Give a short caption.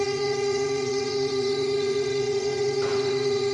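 3 kW water-cooled spindle of a CNC router running at speed.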